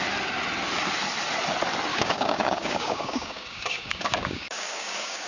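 Golf cart driving, then a cluster of knocks and clatter as it tips over onto its side. After an abrupt cut a little past four seconds in, a thinner hiss of a cart on wet pavement with more knocks.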